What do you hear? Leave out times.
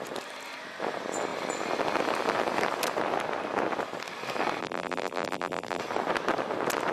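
Motorcycle riding through city traffic, heard as loud rushing wind on a tank-mounted camera's microphone over the engine.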